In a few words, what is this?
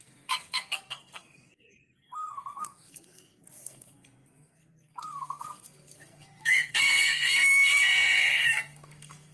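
dove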